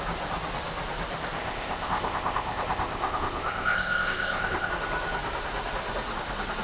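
GWR 57xx-class pannier tank steam locomotive working, its exhaust beating in a steady rapid rhythm. About halfway through, a faint steady high tone sounds for a second and a half.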